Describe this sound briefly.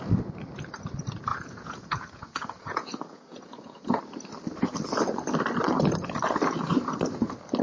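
Mountain bike tyres rolling and crunching over a snow-dusted dirt trail, with the bike chattering over bumps. The sound is uneven, with louder rough stretches.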